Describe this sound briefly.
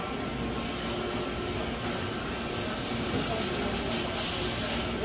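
Steady running noise of a CNC machining center and its auxiliaries.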